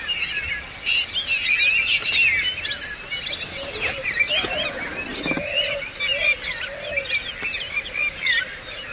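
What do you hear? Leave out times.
Many small birds chirping and twittering, faint, over a steady high-pitched whine.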